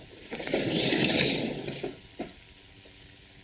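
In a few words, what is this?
sliding door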